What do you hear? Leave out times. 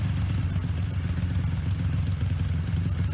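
Single-cylinder engine of a 1999 Honda Titan motorcycle, a Titan 150 engine stroked out to 273 cc, running steadily at a constant engine speed through an aftermarket KS Racing exhaust muffler.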